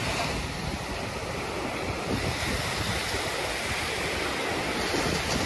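Ocean surf breaking and washing up a sandy beach, with wind buffeting the microphone as a low rumble.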